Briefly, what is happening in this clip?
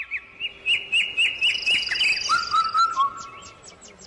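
A bird chirping in quick runs of high, gliding notes.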